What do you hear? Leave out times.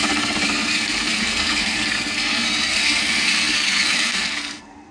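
Wood lathe running while a gouge hollows out the inside of a spinning hardwood bowl.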